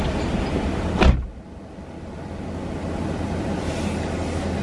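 A car door slammed shut once, about a second in, over the low hum of the running car; once it is shut the cabin is quieter.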